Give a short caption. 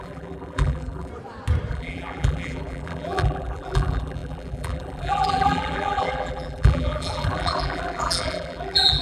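Basketball game in a large gym.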